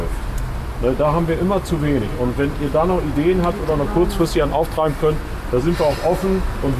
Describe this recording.
We are joining here a guided tour through the city’s art and artists’ quartiers, the “Martin-Luther Viertel” in Hamm. Chairman Werner Reumke leads members of the area’s support associations (“Förderverein des Martin-Luther-Viertels”) through the neighborhood. Only two weeks to go till the big annual Arts-Festival “La Fete”… Wir folgen hier einer ausserordentlichen Stadtführung durch das Martin-Luther-Viertel, das Kunst und Künstlerviertel der Stadt. Werner Reumke, Vorsitzender des Fördervereins begeht das Quatier zusammen mit Vereinsmitgliedern. Nur noch zwei Wochen bis zum grossen jährlichen Kunst- und Kulturfest “La Fete”… recordings are archived at: